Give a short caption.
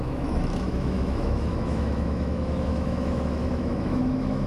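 Karosa Citybus engine and drivetrain heard from inside the passenger cabin.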